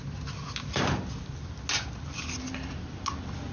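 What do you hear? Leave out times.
A hard plastic tourniquet pouch and its mounting plate being handled and taken apart: scattered clicks and light knocks.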